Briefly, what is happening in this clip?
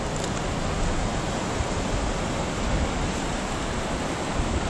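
Steady wash of ocean surf breaking on a rocky shore.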